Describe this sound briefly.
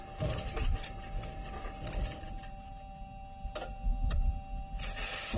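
NASA's recording of the Perseverance rover driving on Mars: its metal wheels grinding and scraping over rock in long rough stretches, with steady high tones running through and a low rumble underneath.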